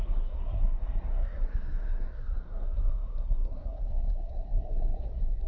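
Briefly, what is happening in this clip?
Underwater sound of a distant motorboat engine heard through the water.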